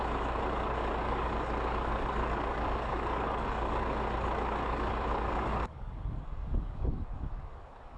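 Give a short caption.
A steady engine running.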